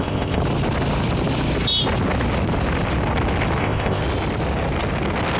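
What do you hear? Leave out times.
Wind buffeting the microphone while riding a motor scooter, a steady rushing noise with the scooter's engine humming low underneath.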